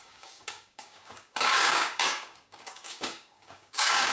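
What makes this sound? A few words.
packing tape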